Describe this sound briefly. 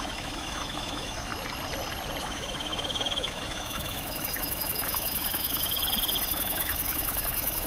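Night woodland ambience by a streamlet.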